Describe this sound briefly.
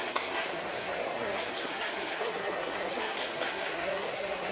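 New York City subway train running past a station platform: a loud, steady rumble of steel wheels on the rails that does not let up.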